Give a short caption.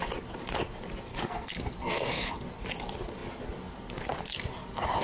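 Close-miked eating: wet chewing and biting with many small mouth clicks, and a few short slurps of broth and noodles from a bowl.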